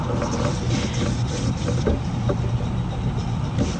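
Paintbrush strokes sweeping back and forth across paper with wet acrylic-style paint, faint scratchy swishes over a low steady room hum.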